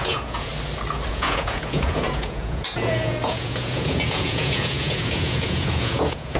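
Fried rice sizzling in a wok over a high gas flame, with a metal ladle scraping and clanking against the wok as it is stirred and tossed. Sharp knocks come at irregular moments over the hiss of the frying and a steady low rumble underneath.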